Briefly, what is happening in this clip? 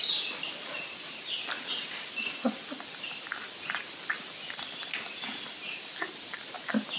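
Eighteen-day-old Irish wolfhound puppy eating.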